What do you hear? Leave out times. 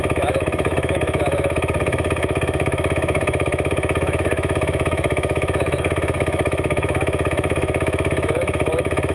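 Dirt bike engine running steadily, heard close up from a camera mounted on the bike.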